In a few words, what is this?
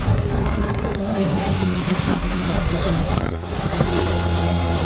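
drone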